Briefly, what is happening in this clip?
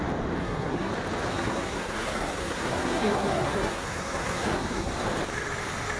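Onboard sound of a radio-controlled model plane's motor and propeller, heard from a camera on the airframe.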